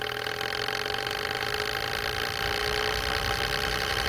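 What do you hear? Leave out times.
Home Essentials foam-bladed retro desk fan switched on at high.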